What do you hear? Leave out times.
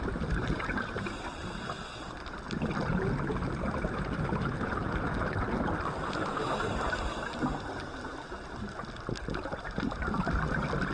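Scuba diver breathing through a regulator underwater.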